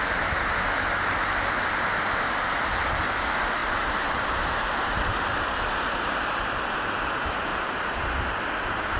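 Rushing mountain river: a steady, even roar of fast water over rocks, with wind buffeting the microphone in low rumbles.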